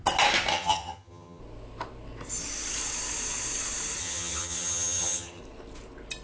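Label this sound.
water tap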